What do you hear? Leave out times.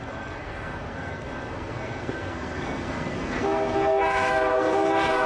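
BNSF diesel-hauled freight train approaching and passing.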